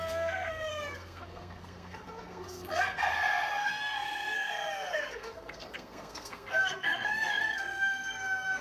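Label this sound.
rooster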